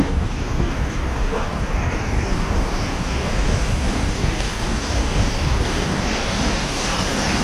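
Surf breaking and washing up a sandy beach, a steady rushing noise, with wind buffeting the microphone.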